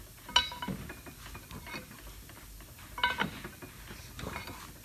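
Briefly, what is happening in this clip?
Steel valve bar clanking against a 2x2 plug valve's retainer as the retainer is turned down into the valve body.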